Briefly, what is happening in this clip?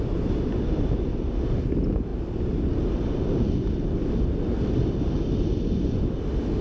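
Wind buffeting a GoPro's microphone during a downhill ski run: a loud, steady, low rumble, with the fainter hiss of skis sliding over groomed snow.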